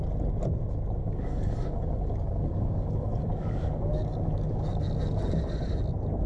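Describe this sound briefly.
115 hp outboard motor running at low speed with a steady low rumble while the boat is manoeuvred.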